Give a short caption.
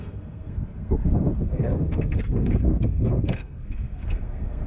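Wind buffeting the microphone, a steady low rumble, with indistinct voices in between.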